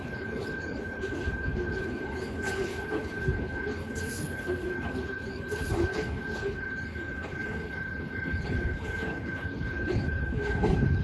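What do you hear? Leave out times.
Loaded covered hopper cars of a grain unit train rolling past at a grade crossing: a steady heavy rumble of wheels on rail with frequent irregular clanks and clatter. A single steady high tone sits above it without a break.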